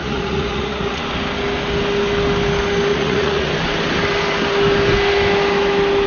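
Busy street traffic: a steady wash of engine and tyre noise with a low rumble, and one unchanging hum held at a single pitch above it.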